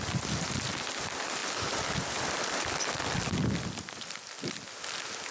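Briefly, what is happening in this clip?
Steady rain falling, with many small drops pattering on rain gear and brush.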